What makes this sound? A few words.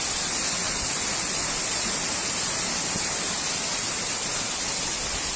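rain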